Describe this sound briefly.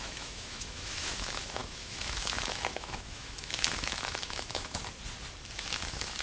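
Long acrylic fingernails scratching and rubbing the fabric of a floral crop top: a dry, crinkly scratching that goes on in short strokes.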